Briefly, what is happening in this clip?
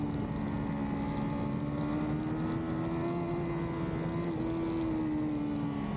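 Racing superbike engine heard from onboard, with a rush of wind noise.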